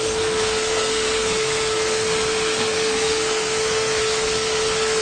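Steady hiss of static-like white noise with a single steady mid-pitched tone running over it, cutting in and out abruptly.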